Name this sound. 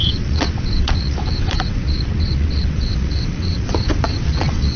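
cricket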